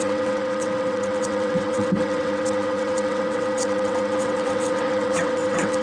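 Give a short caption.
Steady electrical mains hum in the recording, with four sharp knocks of small objects on a tabletop.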